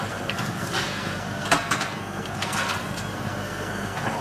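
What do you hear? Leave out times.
Automatic brass-forging machine running: a steady low hum under a string of metallic clicks and knocks.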